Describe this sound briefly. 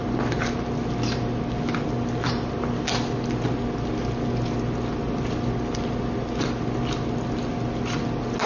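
Metal utensil stirring elbow macaroni and shredded cheese in a disposable aluminium foil pan: soft squishing with scattered clicks and scrapes against the foil.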